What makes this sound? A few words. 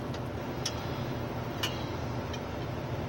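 metal bracket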